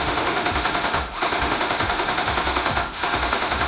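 Airsoft electric gun (AEG), a G3-style rifle, firing fully automatic in three long bursts. The bursts are broken by short pauses about a second in and about three seconds in, and the firing stops just before the end.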